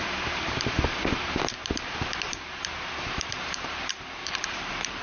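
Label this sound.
clicks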